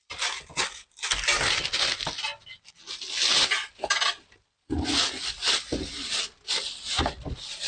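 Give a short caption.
Metal spatula and cleaver clattering and scraping as a crisp fried martabak telor is handled and chopped on a wooden board, with crunching from its fried crust.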